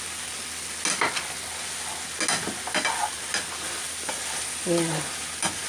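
Chicken sautéing in a frying pan without water, sizzling steadily, while a plastic spatula stirs it, scraping and knocking against the pan about six times.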